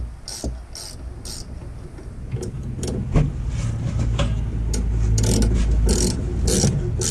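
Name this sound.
ratchet wrench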